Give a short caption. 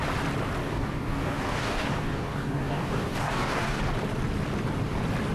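Small waves washing onto a beach, with wind noise on the microphone and a low steady rumble underneath.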